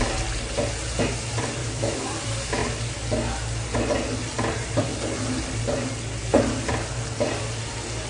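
Wooden spatula stirring and scraping mash dal (urad lentils) in a non-stick frying pan, about two strokes a second, while the dal sizzles in its masala gravy with a cup of water newly added for slow cooking.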